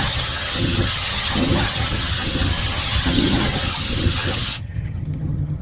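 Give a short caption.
Gravity-feed compressed-air spray gun spraying epoxy etching primer.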